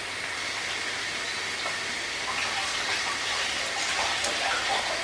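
Coated chicken pieces deep-frying in very hot oil: a steady bubbling sizzle.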